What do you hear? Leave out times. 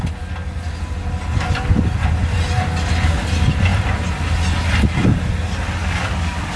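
Cat 320 excavator's diesel engine running under load with a steady whine, while stone knocks and scrapes against the bucket several times.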